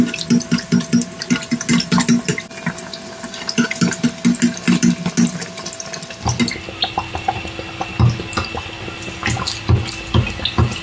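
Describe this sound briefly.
A keema kachori frying in hot oil in a pan.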